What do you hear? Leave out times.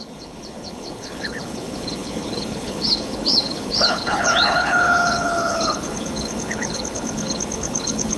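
Rural ambience fading in.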